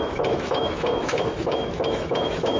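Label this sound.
hammering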